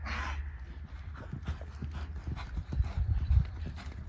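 Hoofbeats of a quarter horse mare on soft arena sand as she steps and shifts while working a steer: a run of dull thuds, loudest near the end, over a steady low rumble. A short hiss comes about half a second in.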